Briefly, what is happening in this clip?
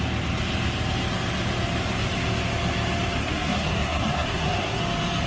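Wheel loader with a front-mounted Snogo snow blower running steadily, its diesel engine droning under load as the blower chews through a snowbank and throws the snow into a dump truck. The truck's engine runs alongside.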